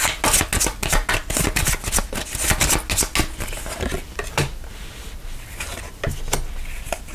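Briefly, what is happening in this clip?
A deck of tarot cards being shuffled by hand.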